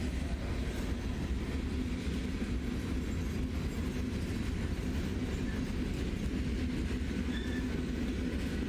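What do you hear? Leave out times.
Freight cars of a passing train rolling by at close range: a steady, loud rumble of steel wheels on the rails.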